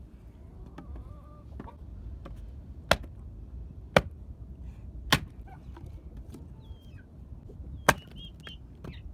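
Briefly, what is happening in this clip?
A short-handled adze chopping dry wooden boards into kindling.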